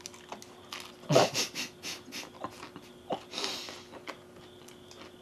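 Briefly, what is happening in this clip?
A person chewing a mouthful of bacon-stuffed waffle: quiet wet mouth clicks and smacks.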